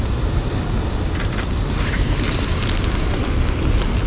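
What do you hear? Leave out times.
Wind rumbling on the action camera's microphone over city road traffic on wet streets.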